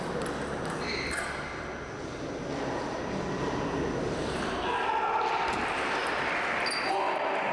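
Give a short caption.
Table tennis rallies: the ball clicking off the paddles and bouncing on the table, heard in a large echoing hall over a steady background of voices.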